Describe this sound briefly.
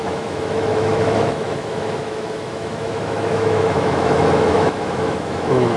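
Car driving along a road: steady road and wind noise with a constant hum.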